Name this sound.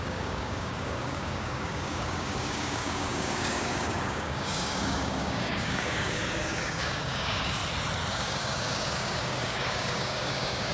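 traffic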